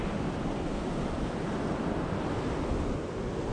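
Ocean surf washing onto a sandy beach, a steady noise, with wind buffeting the microphone.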